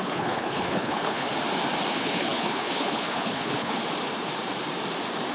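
Ocean surf: small waves breaking offshore and washing up a flat sandy beach, a steady rushing hiss.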